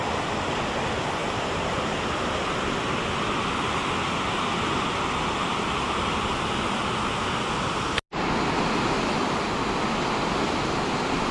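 Steady rushing noise of fast-flowing water, briefly cut off by a sharp dropout about seven and a half seconds in.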